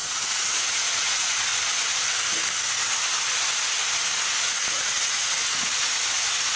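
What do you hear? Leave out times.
Chopped vegetables frying in hot oil in a kadai with fried chickpeas and coconut.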